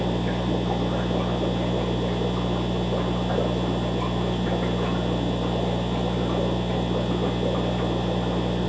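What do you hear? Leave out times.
Steady electrical hum with a busy, crackly bubbling in the lower middle range: aquarium air pumps running and air-driven sponge filters bubbling in the tank.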